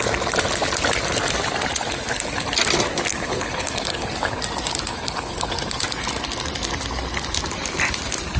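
Rice cooking at a full boil in jaggery water in a large metal pot over a wood fire: steady bubbling with many small scattered pops.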